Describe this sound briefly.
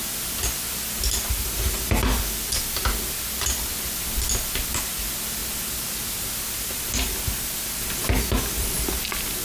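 Scattered computer mouse clicks against near silence.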